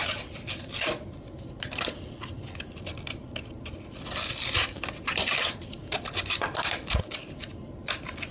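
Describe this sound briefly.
A Hot Wheels blister card being torn and peeled open by hand: irregular bursts of tearing cardboard and crinkling plastic, with sharp clicks and rustles.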